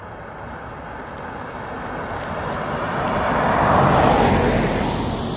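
An SUV approaching and driving past on a paved road, its tyre and engine noise swelling to a peak about three and a half seconds in and then fading away.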